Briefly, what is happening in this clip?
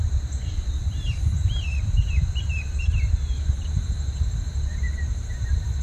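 Wind rumbling on the microphone over a steady high drone of insects.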